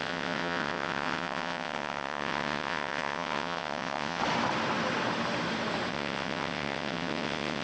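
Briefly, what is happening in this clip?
Freight train of autorack cars rolling past with a steady rumble of steel wheels on rail.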